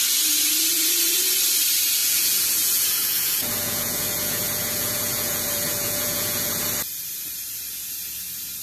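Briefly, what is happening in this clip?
Steady hiss of compressed air inflating an air mattress.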